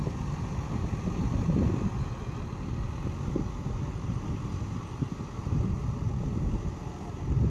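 Mahindra 585 DI tractor's diesel engine running steadily as it churns mud in a flooded paddy field, growing a little louder near the end.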